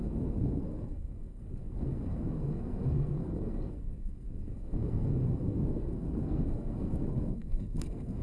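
Wind buffeting the camera microphone during a tandem paraglider flight, a gusty low rumble that swells and eases every second or so.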